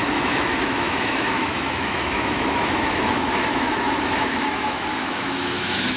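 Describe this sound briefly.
Nankai electric train running past on the tracks beside the station: a loud, steady rush of wheels on rail with a faint steady whine. It starts suddenly.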